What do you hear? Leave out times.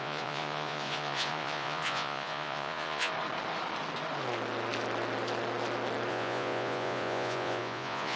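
Rally car engine running under load, heard from inside the cabin over gravel road noise.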